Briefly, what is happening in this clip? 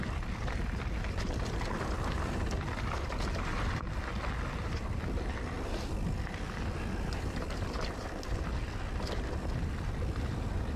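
Mountain bike being ridden along a dirt trail: wind buffeting the GoPro's microphone with a deep rushing, tyres rolling over the ground and the bike rattling and knocking over bumps in quick, irregular succession.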